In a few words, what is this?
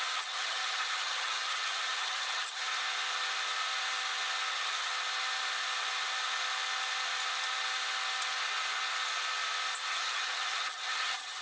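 grinder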